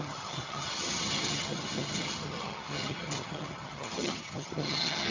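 Wind on the microphone with faint scrapes and knocks of a broom pushing water across a wet concrete slab. About five seconds in, a much louder steady machine sound starts: a cement mixer running.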